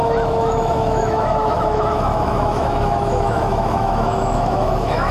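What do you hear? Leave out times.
Fire trucks rolling slowly past with their diesel engines running in a steady low rumble.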